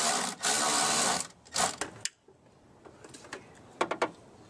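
Small cordless power driver whirring in two runs, tightening a hose clamp on the cold-air intake; it stops about one and a half seconds in. A few light clicks of hand tools follow.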